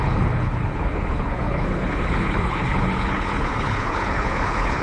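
Steady rumble and hiss of a running vehicle, even throughout with no changes.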